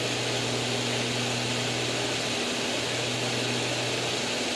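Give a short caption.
Pitts S-2B aerobatic biplane in flight, its Lycoming six-cylinder engine and propeller running steadily under the rush of airflow.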